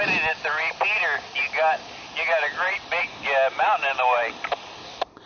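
The other operator's voice comes over a Yaesu handheld radio's speaker, relayed through a repeater about 30 miles away. It sounds thin and hissy. The hiss cuts off suddenly about five seconds in, as the transmission ends and the squelch closes.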